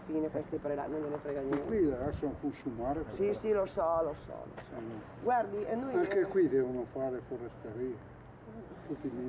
Castle of Lardirago (PV), Italy - A visit fo the Castle
By the courtyard, following a small group entering the Castle, closed for most time of the year, and visiting the small church.